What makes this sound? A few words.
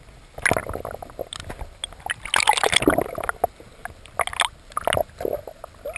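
water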